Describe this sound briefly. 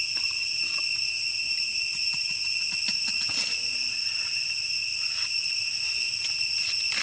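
Steady, high-pitched drone of insects in the forest: one constant tone with higher overtones, unbroken throughout.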